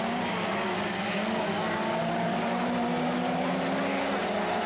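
Several winged mini sprint cars racing on a dirt oval, their engines blending into a steady drone with several pitches wavering as the cars lap.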